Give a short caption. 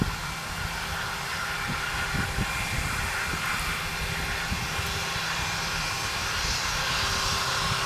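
Airbus A319 jet engines running at low power as the airliner taxis past, a steady whine over a broad hiss.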